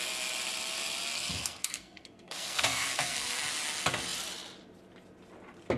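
Bosch IXO cordless screwdriver running in two bursts of about two seconds each with a steady motor whine, backing out the screws that hold the fan in a computer power supply's case. A few small clicks come between the two runs.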